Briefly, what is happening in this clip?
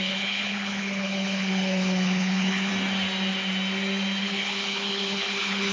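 Random orbital sander running steadily on a white oak tabletop: a constant hum with a hiss of the sanding pad on the wood.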